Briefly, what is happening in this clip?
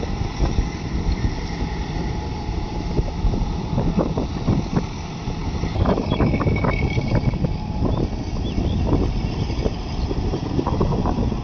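Wind buffeting the microphone in a loud, uneven low rumble, over the steady drone of a John Deere tractor's diesel engine working in a flooded field.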